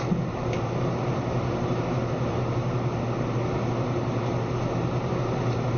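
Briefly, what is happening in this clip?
Steady mechanical hum with a rushing air noise, the running of a room ventilation fan.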